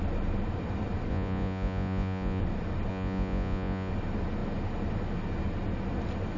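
Steady in-cabin running noise of a 2020 SsangYong Rexton Sports pickup on the move: a low, even rumble from its 2.2-litre diesel engine and drivetrain, mixed with tyre and road noise.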